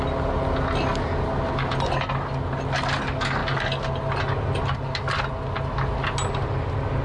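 Steel tow chain links clinking and rattling in quick, irregular clicks as the chain is let out from its pocket on a tow truck's deck, over the steady low hum of the truck's running engine.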